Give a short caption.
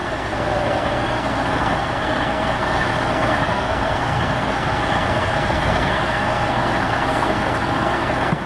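Semi truck's diesel engine idling steadily.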